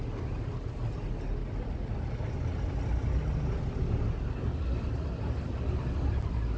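Steady low rumble of engine and road noise, heard from inside a moving vehicle.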